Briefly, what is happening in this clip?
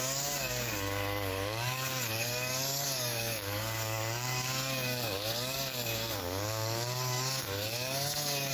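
Oleo-Mac BC 530 T two-stroke brushcutter running at high revs while cutting tall dry grass.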